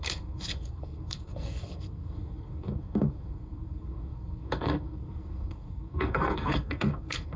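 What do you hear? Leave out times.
Hard plastic Mr. Potato Head parts clicking and clattering as they are picked up, sorted and pushed into the toy's body.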